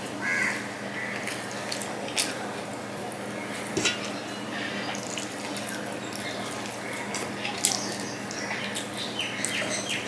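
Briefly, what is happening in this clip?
Close-up eating sounds: fingers mixing and squishing rice and curry on a stainless steel plate, with wet chewing and lip smacking. Many small irregular clicks and smacks, over a steady low hum.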